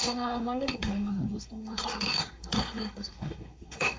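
Metal spoons clinking and scraping against stainless steel bowls of soup, with several sharp clinks and the loudest about four seconds in. A voice sounds in a drawn-out, steady pitch for about two seconds near the start.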